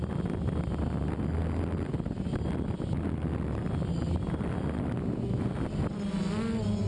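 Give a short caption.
DJI Phantom quadcopter's motors and propellers running loud and steady in flight.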